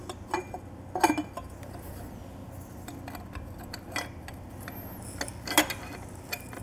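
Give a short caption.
Metal exhaust parts clinking and knocking by hand as a stainless head pipe and its flange are fitted into a motorcycle cylinder head's exhaust port: irregular light clicks and clinks.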